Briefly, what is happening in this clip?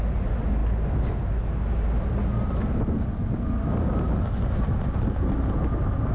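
Steady wind rumbling on the microphone of a moving bicycle, with road traffic underneath.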